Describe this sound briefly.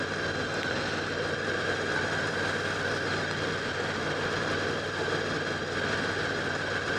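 Honda VFR800's V4 engine running at a steady cruising speed, one even note with wind and road noise, heard from a helmet-mounted camera.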